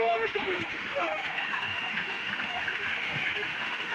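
Water gushing steadily from a 3-inch solar DC tube-well pump's discharge pipe and splashing into a basin on the ground.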